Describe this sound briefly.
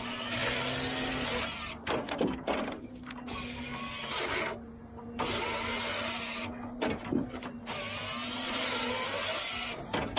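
Rotobec hydraulic grapple saw's chain cutting through logs, a loud rasping noise broken by several abrupt gaps, over the log loader's engine and a steady hum.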